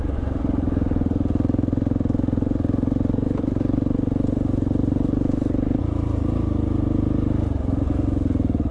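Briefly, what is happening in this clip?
Dual-sport motorcycle engine running under way, heard from on the bike, its steady note dropping and picking back up several times as the throttle changes.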